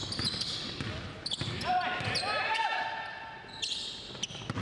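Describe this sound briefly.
Indoor basketball game in a large, echoing gym: players' voices calling out over a basketball bouncing on the wooden court, with short sharp high squeaks.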